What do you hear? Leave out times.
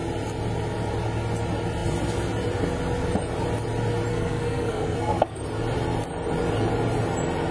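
Lifted Jeep Cherokee XJ on mud tyres crawling over rocks in low gear, its engine running with the pitch stepping up and down as the throttle is worked.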